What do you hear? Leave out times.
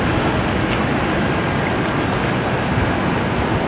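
Shallow stream water running steadily over gravel, a constant rushing.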